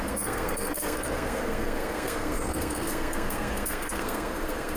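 Glass bangles clinking lightly on a wrist as hands crush dried fenugreek leaves, over a steady background hiss.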